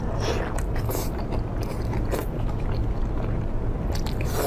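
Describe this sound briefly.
Close-miked mouth sounds of someone eating black stinky tofu in chili sauce: wet biting, chewing and lip smacks in an irregular run of short clicks, over a steady low hum.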